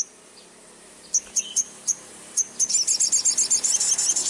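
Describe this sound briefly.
Male olive-backed sunbird singing.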